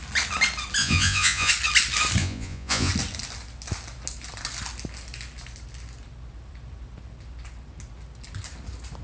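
Squeaky plush dog toy squeaking rapidly over and over for about two and a half seconds as a dog bites down on it, then softer clicking and mouthing sounds that fade away.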